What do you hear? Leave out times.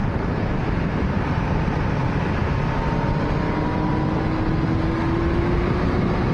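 Motorcycle under way at speed: a steady roar of wind over the handlebar-mounted microphone, with a Yamaha sportbike's inline-four engine running underneath.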